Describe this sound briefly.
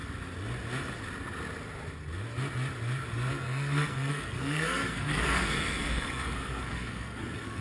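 Ski-Doo MX Z 700 snowmobile's two-stroke engine pulling away and accelerating, its pitch rising and falling several times with the throttle.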